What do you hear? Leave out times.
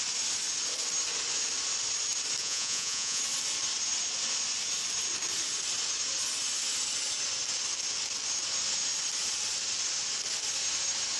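Clear plastic film bags of packed leafy vegetables crinkling and rustling in irregular bursts as they are handled.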